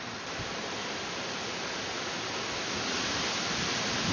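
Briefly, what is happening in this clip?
Strong wind of a Hurricane Ike wind storm rushing through trees.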